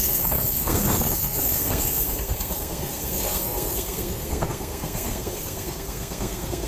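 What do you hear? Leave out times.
Train running along the track, heard through an open carriage window.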